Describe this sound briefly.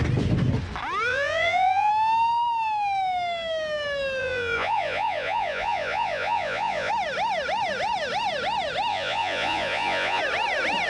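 Ambulance siren.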